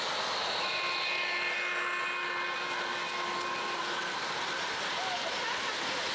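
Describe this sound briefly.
O-gauge model steam locomotive running past on three-rail track.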